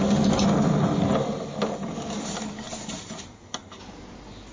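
A hand-turned round turntable base rumbling as it rotates with a model locomotive on it, with a few light clicks. It stops about two and a half seconds in, leaving it quiet.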